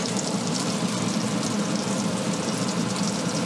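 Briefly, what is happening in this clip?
Breaded sardines sizzling steadily in hot oil in an enameled cast iron pan on near-high heat, spattering a little.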